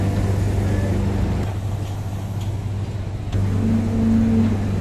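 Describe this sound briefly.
Heavy machinery in a sugar mill's cane unloading yard running with a steady low drone.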